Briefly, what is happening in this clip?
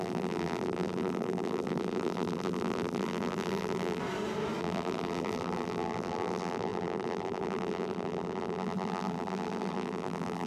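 A pack of four-cylinder Pony-class dirt-track race cars running at racing speed around the oval. Several engines sound at once, their pitches rising and falling as the drivers get on and off the throttle.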